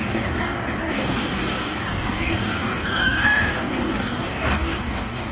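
Motorized double-wide sectional garage door opening: a steady mechanical rumble with a few brief high squeals.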